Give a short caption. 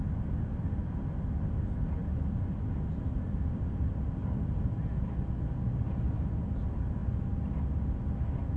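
Steady low rumble of a moving train, heard from inside the carriage, with a faint steady hum above it.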